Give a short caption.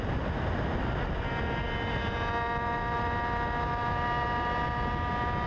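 Onboard sound of a race motorcycle engine running hard on track, with wind rushing over the microphone.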